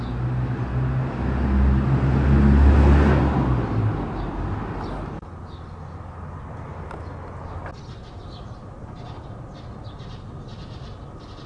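A car passing by: low engine hum and tyre noise swell to a peak about three seconds in and fade away. After a sudden drop in level about five seconds in, small birds chirp over quiet outdoor ambience.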